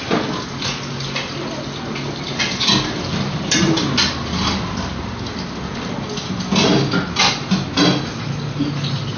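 Dishes and utensils clinking and clattering in irregular sharp knocks, several in quick clusters.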